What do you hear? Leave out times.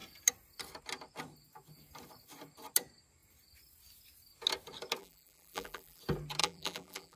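A hand wrench clicking and clinking against the fuel-line fitting nut on a diesel tractor's fuel filter as it is fitted, turned and repositioned to loosen the line: an irregular run of light metallic clicks.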